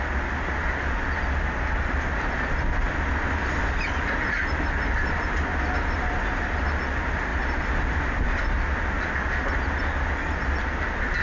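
Strong wind on an exposed offshore tower buffeting the microphone: a steady rushing noise with a deep rumble, broken by a few brief sharp rattles.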